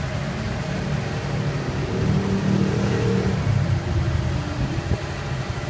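Scooter engine running steadily, its pitch and loudness rising briefly from about two to three and a half seconds in, as in a light rev.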